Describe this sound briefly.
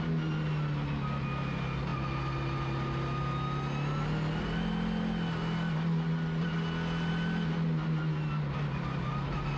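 Audi S2-R's turbocharged five-cylinder engine running under load at race pace, its revs climbing slowly and easing back in long sweeps.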